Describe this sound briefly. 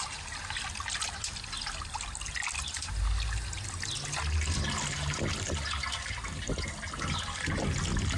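Water trickling and splashing, with scattered light clicks and knocks of handling.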